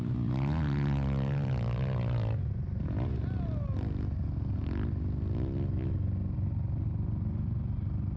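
Small single-cylinder four-stroke pit bike engine revving up and down, then running steadier from about two and a half seconds in, with a few clanks and rattles.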